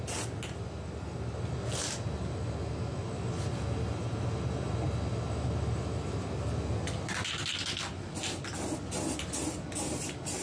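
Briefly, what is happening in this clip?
Aerosol spray-paint can spraying in many short hissing bursts.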